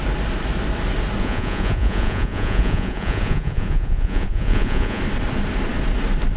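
A car driving slowly along a sandy beach track, its steady low rumble mixed with wind buffeting the microphone.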